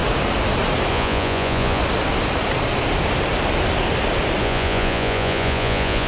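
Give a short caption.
Middle Falls on the Genesee River, a large waterfall, rushing with a steady, unbroken noise of falling water.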